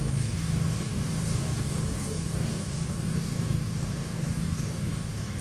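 A steady low rumble, even and unbroken, with a few faint short high chirps over it.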